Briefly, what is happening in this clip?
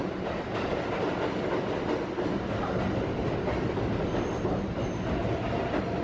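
R188 subway train of the 7 line pulling out along elevated track.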